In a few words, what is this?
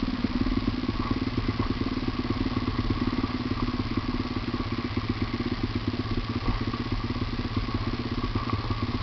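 dirt bike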